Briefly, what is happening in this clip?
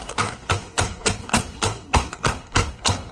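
Cheetos Puffs in a plastic zip-lock bag being pounded on a kitchen benchtop to crush them into crumbs.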